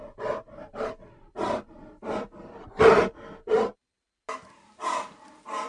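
Loud, exaggerated snoring: a quick string of short snorts, the loudest about two and a half seconds in.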